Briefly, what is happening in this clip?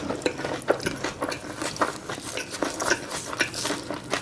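Close-miked chewing of a fresh rice-paper shrimp spring roll with lettuce and herbs.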